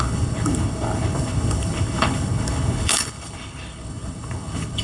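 One loud, sharp click about three seconds in, with a few fainter clicks and taps before and after it over a low room hum.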